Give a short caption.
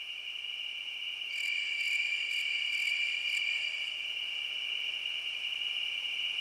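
Insect chorus: a steady high buzzing.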